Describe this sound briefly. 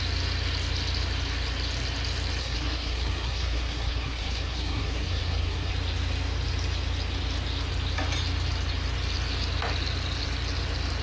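Salmon fillets sizzling as they pan-fry in a ridged grill pan: a steady frying hiss over a low, even hum.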